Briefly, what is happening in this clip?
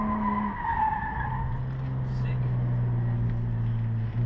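Nissan 350Z's 3.5-litre V6 heard from inside the cabin, revving up and down repeatedly as the car is drifted round a wet cone course, with tyres skidding on the wet surface.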